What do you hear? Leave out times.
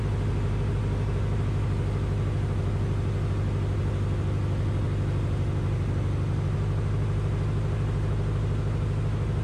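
Light single-engine airplane's piston engine and propeller droning steadily, heard from inside the cockpit.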